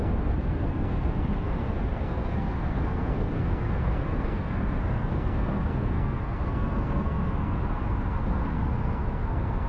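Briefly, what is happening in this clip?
Kawasaki Vulcan S 650 parallel-twin engine running at road speed under a steady rush of wind and road noise.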